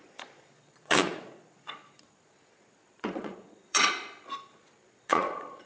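About five sharp knocks and clatters, irregularly spaced and some with a short ring: a cordless drill and a plastic bit case being handled and set down on a metal mesh table.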